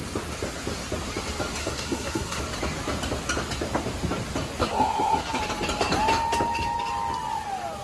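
Rapid, steady clacking from a boat-ride conveyor lift as the boat is carried along. About halfway through, two held whistle-like tones sound, the second one falling in pitch near the end.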